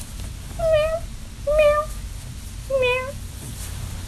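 Toy kitten meowing three short times, about a second apart.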